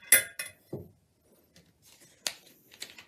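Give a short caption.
Sharp glass-on-glass clinks as a wick in its glass holder is set into the neck of a small glass oil-lamp font inside a glass chimney.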